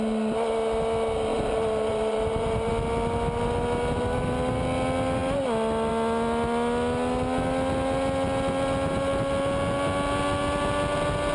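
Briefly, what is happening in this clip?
Sport motorcycle engine held at high revs with wind rush on the onboard camera. The pitch rises and falls through the corners, with a few sudden steps where gears change.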